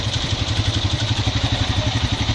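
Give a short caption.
ATV engine running steadily at low speed, with a single-cylinder Honda Rancher 420 in the mix.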